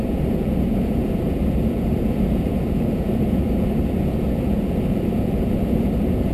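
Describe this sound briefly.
Engine of a stopped vehicle idling: a steady low drone with no change in level.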